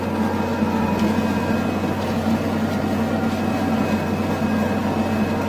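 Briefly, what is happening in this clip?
Tractor engine running steadily under load as it pulls a disc harrow through the soil: a constant drone at an unchanging pitch.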